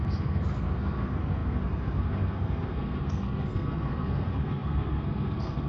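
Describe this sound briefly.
Steady low rumbling outdoor background noise, with brief faint high chirps in pairs a few times.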